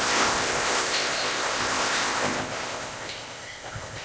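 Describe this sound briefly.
Sea waves washing in and churning in foam against the edge of a wooden deck, coming in surges.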